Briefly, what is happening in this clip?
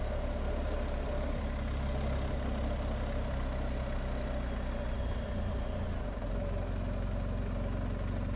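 BMW R1250GS Adventure's boxer-twin engine running steadily under way, heard from the bike itself together with road and wind noise.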